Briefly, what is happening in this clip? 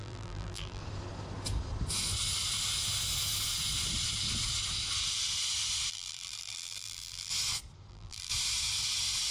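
Air hissing steadily out of a car tyre's valve through a brass tyre deflator with a dial pressure gauge, as the tyre is aired down.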